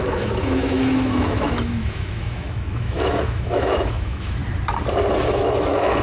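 Die-cast toy front-loader garbage truck being pushed and scraping on a wooden tabletop, its lifting forks and a plastic toy dumpster rattling in several short bursts in the second half. A low steady hum runs through the first two seconds.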